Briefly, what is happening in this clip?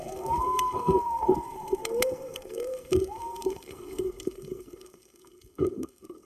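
Underwater soundscape of whale calls: a run of falling, moaning calls over a steady hum, a few short rising calls and scattered clicks.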